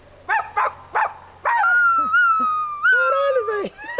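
A young woman imitating a dog with her voice: three short yaps, then one long wavering whine that falls away at the end.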